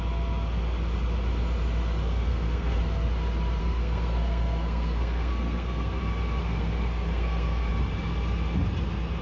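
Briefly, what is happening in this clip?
Grapple truck's diesel engine running steadily, driving the hydraulics of the knuckle-boom grapple, with a whine that shifts in pitch as the boom and claw are worked.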